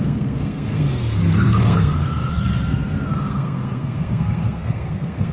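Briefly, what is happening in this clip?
Motor vehicle engines and city traffic rumbling steadily.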